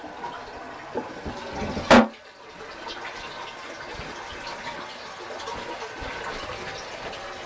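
1972 Norris-Thermador toilet flushing: a steady rush of water through the bowl and tank, with one brief loud thump about one and a half seconds in.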